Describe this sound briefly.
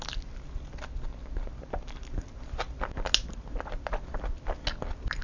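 A person biting and chewing food close to the microphone, with many irregular sharp crunches and mouth clicks.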